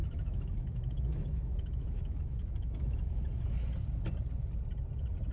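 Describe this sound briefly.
A car driving, heard from inside the cabin: a steady low rumble of engine and road noise.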